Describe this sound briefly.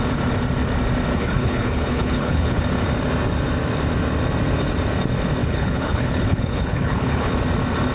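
ATV engine running steadily at road speed over a dense low rumble.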